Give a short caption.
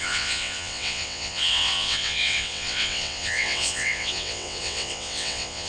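Night-time chorus of insects, a steady high-pitched trilling.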